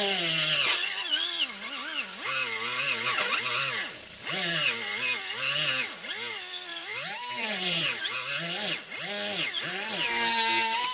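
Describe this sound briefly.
Handheld pneumatic die grinder with a deburring bit grinding the freshly cut metal edges of a running board, taking off burrs and rounding the corners. Its whine wavers in pitch as the bit bites and eases off.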